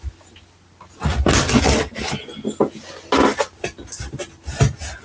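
Cardboard shipping box being handled and opened by hand, in several short bursts of scraping and rustling.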